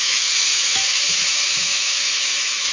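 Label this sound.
frying food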